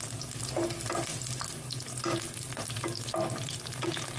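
Whole green chillies frying in hot oil in a nonstick pan, crackling and spitting, while a spatula stirs and turns them. The loudest pop comes a little past the three-second mark.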